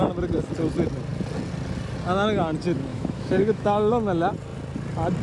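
Motorcycle engine running steadily while riding, under a voice heard in phrases that waver up and down in pitch.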